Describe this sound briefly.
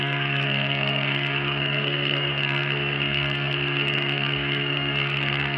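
O.S. 70 Surpass four-stroke glow engine of a model plane, running steadily on the ground with its propeller turning, holding one even speed throughout.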